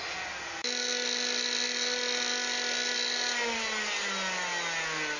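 A racing kart's two-stroke engine running at high, steady revs, its pitch then falling steadily over the last two or three seconds. A more distant engine hum comes before an abrupt cut about half a second in.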